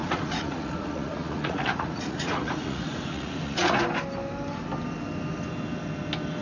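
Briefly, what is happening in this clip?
JCB 3DX backhoe loader's diesel engine running steadily while digging, with a few sharp knocks and clanks of the bucket on the soil.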